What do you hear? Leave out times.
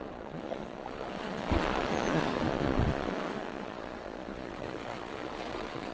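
Sea waves washing over shoreline rocks, swelling louder a couple of times, with wind buffeting the microphone.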